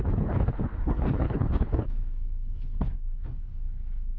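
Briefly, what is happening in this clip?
A car on the road, with wind buffeting the microphone.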